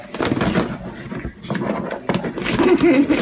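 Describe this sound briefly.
Small dog playing with a plastic ball toy on a hardwood floor.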